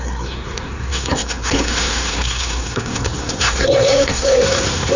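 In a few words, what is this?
tongs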